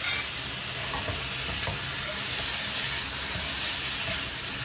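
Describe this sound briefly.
Chopped tomatoes and shallot-spice masala sizzling in hot coconut oil in a non-stick frying pan while being stirred with a plastic spatula.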